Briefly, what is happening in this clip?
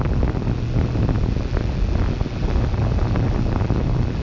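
Steady noise of a quadcopter drone's spinning propellers heard through its onboard camera, with heavy wind rumble on the microphone and a thin, steady high whine.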